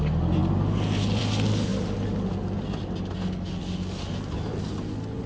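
Toyota Tacoma pickup's engine running as the truck drives off up a dirt hill, growing steadily fainter as it pulls away.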